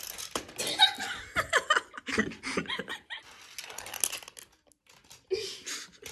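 Steel marbles rolling along plastic GraviTrax track and clicking as they drop into the landing piece and knock against one another, with a person laughing.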